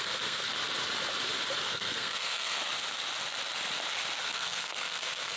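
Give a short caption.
Leafy greens sizzling as they stir-fry in a hot black wok over a wood fire.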